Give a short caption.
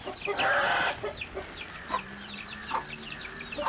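A mother hen clucking while her chicks peep rapidly and constantly.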